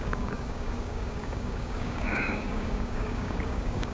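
Honeybees buzzing around an open hive frame, a steady hum over a low rumble.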